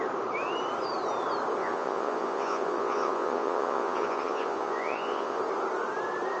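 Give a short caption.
Steady rushing outdoor background noise.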